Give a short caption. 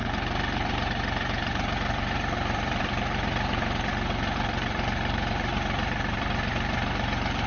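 Swaraj 735 FE tractor's three-cylinder diesel engine running steadily as the tractor, hitched to a loaded sand trolley, works its way out of soft sand.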